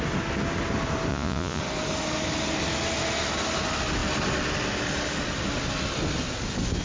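RC model airplane's motor heard in flight as a thin whine that rises a little in pitch, then falls away. Wind buffets the microphone throughout.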